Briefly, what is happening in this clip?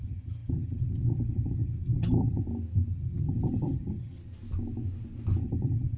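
Irregular computer keyboard keystrokes, scattered sharp clicks over an uneven low rumble.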